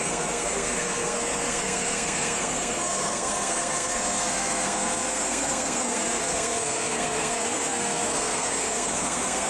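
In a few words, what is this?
quilting machine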